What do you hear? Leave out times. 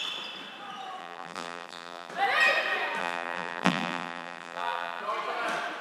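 The sounds of an indoor floorball game.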